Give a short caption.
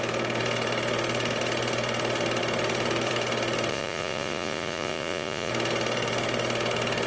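8mm film projector running: a steady mechanical whir with a constant hum that does not change when the picture cuts.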